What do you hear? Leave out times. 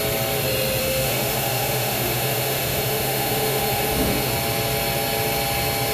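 EMAG VL-3 inverted CNC lathe running inside its enclosure.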